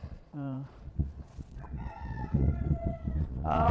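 A rooster crowing once: one long, level call that starts about two seconds in and lasts just over a second.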